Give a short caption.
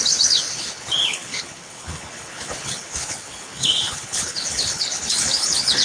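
Songbirds chirping.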